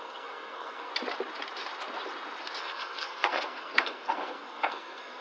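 A scattered run of sharp knocks and clicks, loudest about three and three and a half seconds in, over a steady hiss.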